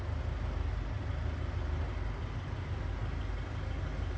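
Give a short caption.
1931 Ford Model A roadster's engine running steadily at a low, even pitch, heard from inside the car.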